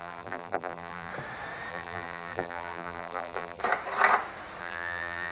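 Scattered light knocks and clatter of small objects being handled, the loudest a short rattly burst about three and a half seconds in. A rooster crows faintly near the end.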